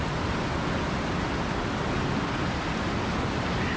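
Whitewater rapid rushing loudly and steadily up close: a pour-over crashing over a log and around a pinned kayak.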